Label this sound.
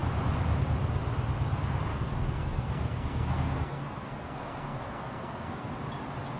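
traffic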